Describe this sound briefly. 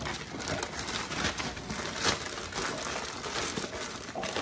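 Plastic bag crinkling and rustling as it is handled and folded shut, with a steady run of small crackles.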